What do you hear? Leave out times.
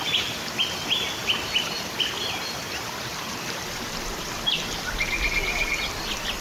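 Waterfall rushing as a steady wash of water noise, with wild birds chirping and calling over it.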